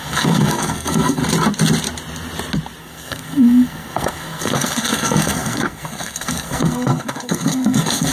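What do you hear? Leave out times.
Handling noise of plastic squeeze tubes of facial mask being picked up and set down in a row: irregular rustling and crackling with light taps and clicks.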